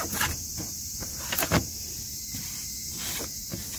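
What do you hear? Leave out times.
Sandpaper on a hand sanding block scraping over a car's painted body panel in short, irregular scratchy strokes.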